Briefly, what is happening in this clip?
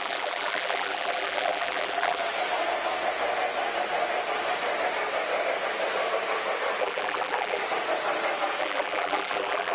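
O-gauge model trains running on three-rail track.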